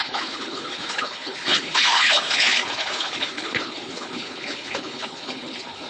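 Fermented cashew apple mash and juice sloshing and splashing as it is scooped by hand from a plastic bucket into a cheesecloth bag over a steel pot, loudest a little past one and a half seconds in.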